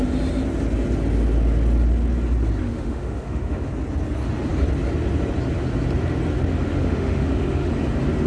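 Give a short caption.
Car driving along a road, heard from inside the cabin.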